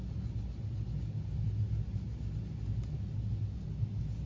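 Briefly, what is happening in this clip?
Stiff-bristle brush scrubbing alcohol-wet flux residue off a circuit board around a QFN chip: a fast, scratchy brushing over a steady low rumble.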